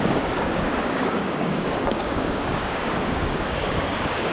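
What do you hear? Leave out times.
River water rushing through riffles and small rapids, heard close to the water from a kayak, with wind buffeting the microphone in low thumps.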